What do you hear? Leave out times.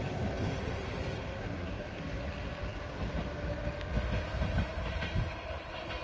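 ER2 electric multiple-unit commuter train running along the track, a steady rumble with a held tone above it, fading steadily as it moves away.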